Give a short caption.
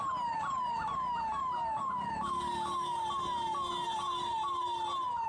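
Emergency vehicle siren in a fast yelp.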